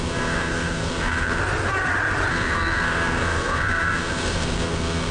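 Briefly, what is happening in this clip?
Crows cawing several times in a row. A sharp click comes just before, and a steady low hum runs underneath.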